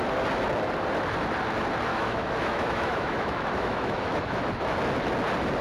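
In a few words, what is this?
wind noise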